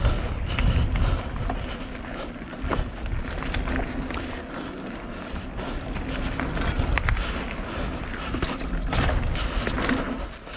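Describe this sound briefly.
Wind buffeting the microphone of a moving mountain bike on a dirt trail, with frequent rattles and clicks from the bike over rough ground.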